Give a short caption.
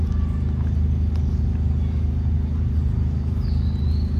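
A motor running steadily with a low, even hum.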